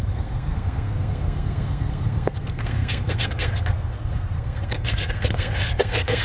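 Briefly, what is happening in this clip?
Motorcycle engines idling with a steady low rumble.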